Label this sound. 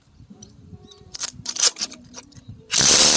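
rotary hammer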